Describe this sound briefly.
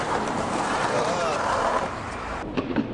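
Skateboard wheels rolling over a concrete sidewalk in a steady rough rumble, broken by sharp clacks of the board popping and landing.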